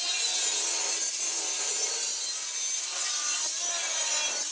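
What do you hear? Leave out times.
Angle grinder with a cutting disc slicing through a thin steel tank shell.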